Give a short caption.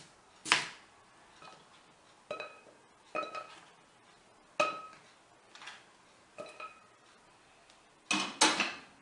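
Knife knocking on a plastic cutting board as a sweet potato is sliced in irregular strokes, with pieces clinking into a stainless steel saucepan, some leaving a short metallic ring.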